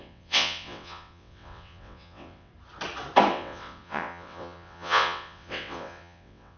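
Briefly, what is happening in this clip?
Irregular knocks and clunks from a stepladder as someone climbs down it, about a dozen sharp hits at uneven intervals.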